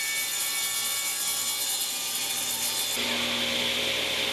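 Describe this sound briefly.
Table saw running with its tilted blade cutting V-grooves into a spinning pine pulley blank, turned on a shaft by an electric drill: a steady grinding cut of blade in wood over the motors' hum.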